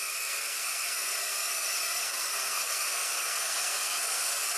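GHD Duet Style hot-air straightener running on setting 1, its fan blowing a steady rush of air while it is drawn slowly down a section of wet hair, drying and smoothing it at once.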